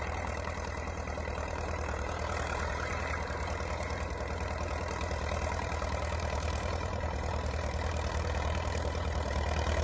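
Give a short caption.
International Harvester TD-6 crawler's diesel engine running steadily as it pushes a vee snow plow.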